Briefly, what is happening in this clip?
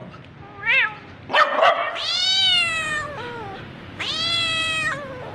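A cat yowling in a series of about six long, drawn-out meows.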